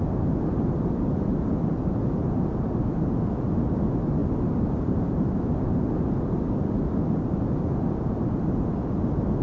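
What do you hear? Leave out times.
Steady low rumble of a jet airliner in cruise heard from inside the cabin: engine and airflow noise.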